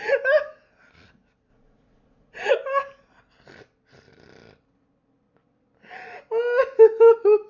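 A man laughing hard. There are two short, breathy bursts of laughter with pauses between them, then near the end a rapid run of pitched ha-ha-ha pulses, about five a second.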